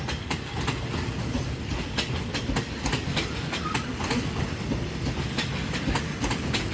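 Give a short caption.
Express passenger train pulling out, its carriages rolling past with a steady rumble and a rapid clickety-clack of wheels over the rail joints.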